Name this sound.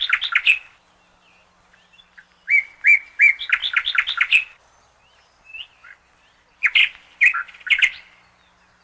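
bird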